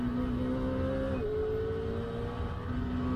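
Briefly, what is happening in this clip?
McLaren 765LT's twin-turbo 4.0-litre V8 driven hard on track.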